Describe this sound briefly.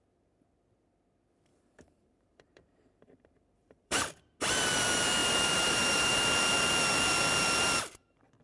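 A cordless power driver with a Phillips bit backs out two small mounting screws.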